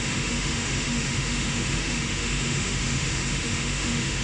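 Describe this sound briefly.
Shoe finishing machine running steadily, a footbed held against its spinning abrasive wheel to sand the edge, with an even whir.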